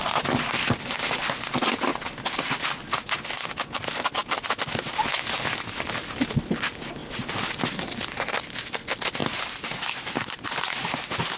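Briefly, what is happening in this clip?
Black plastic bubble-wrap packaging being torn open and handled, a dense run of irregular crinkles and rustles with a few sharper rips.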